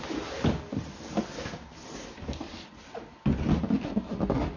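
Large cardboard box being handled: scraping and sliding against a table with irregular knocks, a louder stretch of handling starting about three and a half seconds in as it is lifted.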